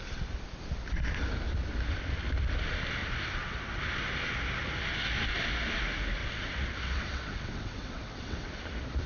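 Snow hissing and scraping under a rider's edges while sliding down a groomed ski piste, with wind rumbling on the camera microphone. A sharp knock right at the start and a smaller one about a second later.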